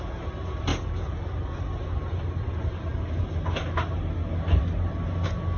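Steady low hum inside an RV, with a few light clicks and knocks from movement through the cabin and one low thump near the end.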